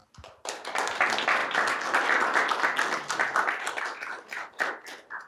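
Small audience applauding, starting about half a second in and dying away near the end, after a talk has ended.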